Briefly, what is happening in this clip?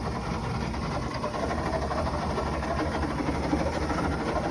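Yamaha outboard motor running steadily.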